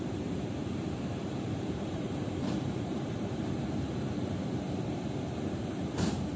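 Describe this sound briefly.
WAP-5 electric locomotive standing with its pantograph up, its cooling blowers running with a steady low drone.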